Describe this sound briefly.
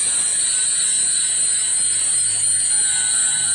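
Electric angle grinder with an abrasive disc running and grinding a steel machete blade.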